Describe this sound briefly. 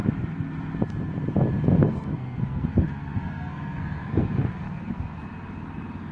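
Tractor diesel engines working at a distance in a soft paddock while a stuck Case IH CVX130 is recovered, with whining tones that drift up and down.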